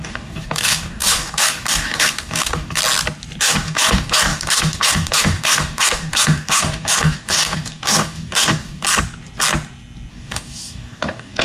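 Hand ratcheting screwdriver clicking as it turns screws, about three clicks a second, with a short pause near the end before the clicking starts again.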